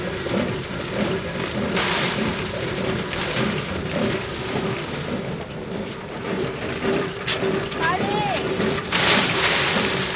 threshing machine
Stereo recording in a farm on iPhone SE with Zoom iQ5 and HandyRec. App.
Hong-Kong, threshing-machine, Rice, field-recording